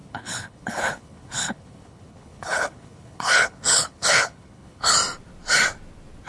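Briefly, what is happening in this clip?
A woman gasping and breathing raggedly, in many short, sharp bursts at irregular intervals.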